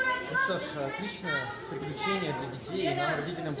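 Voices: a man talking, with children's voices and chatter around him in a large hall.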